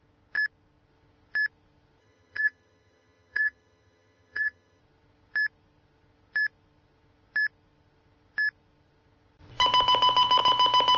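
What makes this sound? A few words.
countdown timer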